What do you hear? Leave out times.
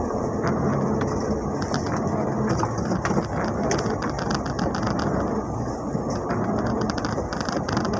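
Heavy rain falling on a moving Mitsubishi L300 van, heard from inside the cab: a steady rush of rain, engine and road noise, dotted with many small irregular ticks of drops.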